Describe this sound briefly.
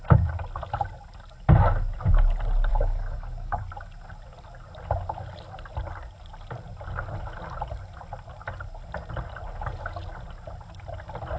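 Kayak paddling: steady splashing of paddle strokes in the water, with four sharp knocks spread through.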